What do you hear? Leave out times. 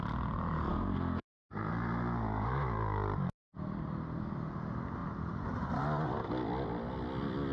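Dirt bike engines revving, their pitch rising and falling over and over.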